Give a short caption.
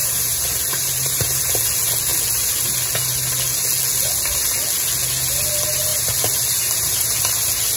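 Skewered sheep kidneys frying in hot oil in a pan.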